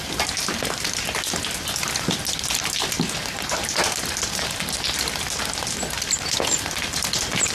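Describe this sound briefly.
Water drops falling onto wet stone and shallow puddles: a dense, irregular patter of small drips that keeps going throughout.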